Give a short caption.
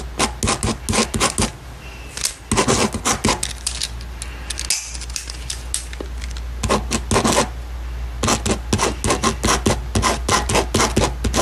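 Ballpoint pen writing on paper: quick scratchy strokes in bursts, with short pauses between them, over a steady low hum.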